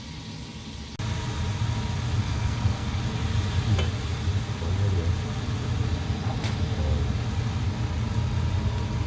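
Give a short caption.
Meat pieces and garlic sizzling in a frying pan as they are stir-fried with chopsticks, over a steady low rumble.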